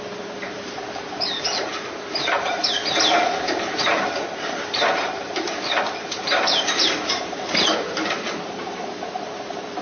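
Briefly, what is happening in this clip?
Caged white-eyes giving short, high, falling chirps in quick clusters, with wing flutters and sharp clicks from feet and wings striking the perches and wires as one bird tumbles backwards over and over. A faint steady hum runs underneath.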